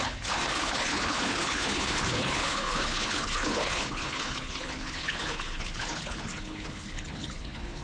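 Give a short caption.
Water poured from a plastic bucket into the plastic water tank of a 12 V portable car washer, splashing and gushing in. A few knocks come first.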